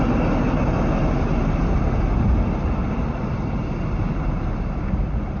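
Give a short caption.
Class 43 HST power car's MTU diesel engine running as the train pulls away, its engine drone and wheel noise fading steadily as it recedes.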